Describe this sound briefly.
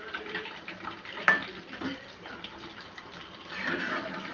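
Chicken pakodi deep-frying in hot oil in a kadai, a steady sizzle, with a metal slotted spoon stirring the pieces.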